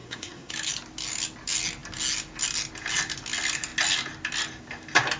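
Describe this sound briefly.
Metal hand tools clicking and clinking during work on a motorcycle engine.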